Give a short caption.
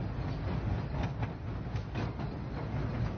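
Ride-on miniature passenger train running steadily along its track, heard from a car on board: a continuous low drone with wheels clicking lightly over the rails.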